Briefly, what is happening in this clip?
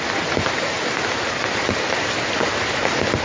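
Steady rain falling on broad garden leaves, with individual heavy drops landing at irregular moments, some of them loud and close.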